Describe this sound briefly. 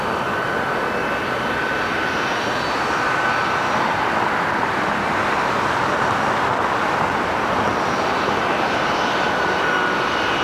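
Twin-engine jet airliner's engines running on the ground: a steady rush of jet noise with faint high whining tones.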